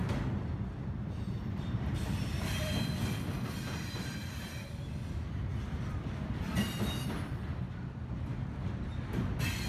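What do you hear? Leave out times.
Double-stack container train of loaded well cars rolling past close by: a steady rumble of steel wheels on rail, clatter and knocks as wheel sets pass over the joints, and a high wheel squeal that comes and goes.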